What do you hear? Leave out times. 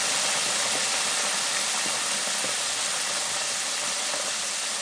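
Food deep frying in an electric deep fryer.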